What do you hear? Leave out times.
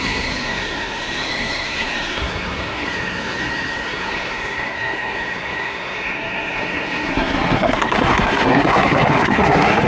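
Storm wind howling, its whistle rising and falling continuously, with two long, louder rushes of noise from the gale.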